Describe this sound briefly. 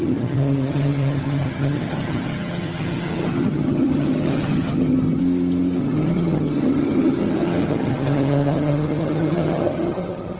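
Historic HTM tram passing close by, its motors humming with a pitch that falls and rises as it goes past.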